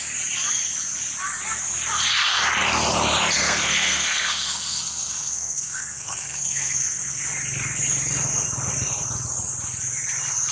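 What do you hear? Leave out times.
Steady, high-pitched chorus of insects in the forest canopy.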